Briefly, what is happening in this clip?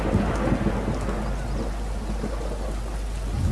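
Steady low hum under an even rushing noise, with a few louder rumbling swells.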